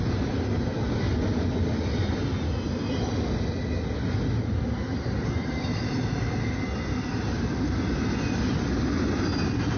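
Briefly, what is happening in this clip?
Double-stack intermodal freight cars rolling past, a steady loud rumble of steel wheels on the rails.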